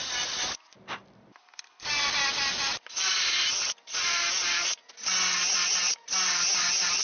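Cordless drill with a 3/8-inch brad point bit drilling dowel holes through a guide block into wood, run in about six short bursts of roughly a second each with brief pauses between. The motor whines at a steady pitch in each burst.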